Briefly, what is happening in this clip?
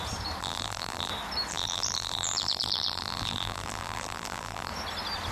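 Small songbirds singing.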